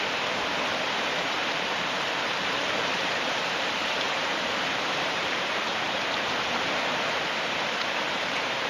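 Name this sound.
river rapids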